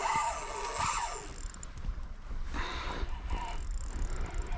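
Wind buffeting the microphone with a low rumble that grows stronger partway through, over the whirring of a spinning reel cranked in spells as a small pike is reeled in. The reel's drag is not clicking, so no line is being pulled off. A single sharp click sounds near the end.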